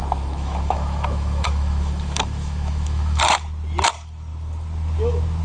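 Saiga-12 semi-automatic shotgun being handled after firing: a run of light metal clicks, then a rattling scrape and a sharp, loud clack a little past halfway as the drum magazine comes off, and one more clack near the end.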